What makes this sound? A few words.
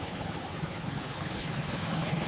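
vehicle engine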